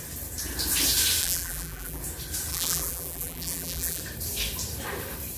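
Shower water running and splashing in uneven spurts as long wet hair is rinsed under it.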